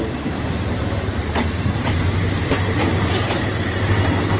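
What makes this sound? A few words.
train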